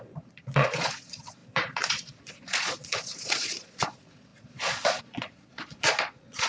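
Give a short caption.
Wrapping of a sealed hockey-card hobby box and its packs being ripped open and crinkled by hand: a run of short, irregular tearing and crackling sounds.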